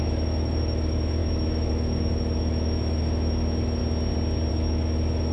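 Piper PA-28 Warrior's four-cylinder Lycoming engine and propeller running steadily in cruise, heard inside the cabin. The drone is low and even throughout, with a thin steady high tone over it.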